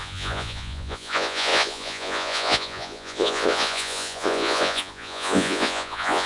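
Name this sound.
wading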